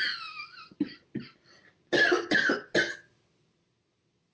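A woman coughing into her hand: a few light coughs, then three loud coughs in quick succession about two seconds in.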